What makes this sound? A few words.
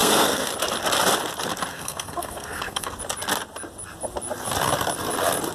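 feed pouring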